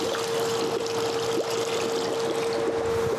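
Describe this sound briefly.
Water poured from a plastic container into the empty stainless-steel hopper tanks of a soft-serve ice cream machine, splashing and trickling into the metal tank, with a steady tone running underneath.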